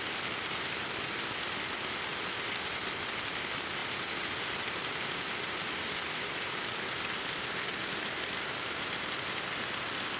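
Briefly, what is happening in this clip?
Heavy rain falling steadily on the broad leaves of Musa basjoo banana plants and the grass, with water pouring off a roof edge.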